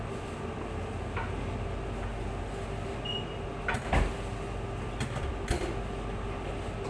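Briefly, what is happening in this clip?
Knife work on a pork carcass during bone removal: a few sharp knocks of blade on bone or steel table.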